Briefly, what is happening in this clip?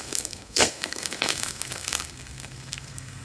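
Hands squeezing, kneading and pulling glossy slime studded with small beads.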